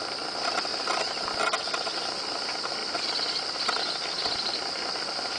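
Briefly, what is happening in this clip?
Steady, high-pitched drone of insects.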